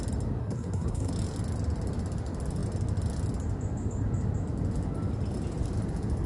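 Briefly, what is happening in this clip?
Fixed-spool fishing reel ticking faintly in short spells.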